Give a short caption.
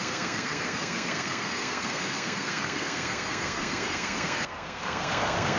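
Water rushing down an icy waterfall over rocks, a steady even rush of noise.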